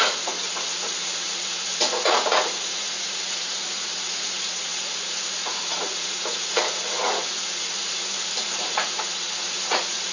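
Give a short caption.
Food sizzling steadily in a frying pan while a large spoon stirs it, with sharp clatters and scrapes of the spoon against the pan now and then.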